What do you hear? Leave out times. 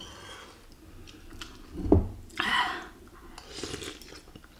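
Close-up eating sounds: noodles and broth slurped off a metal spoon in repeated short bursts, chewing, and the spoon clinking against a ceramic bowl.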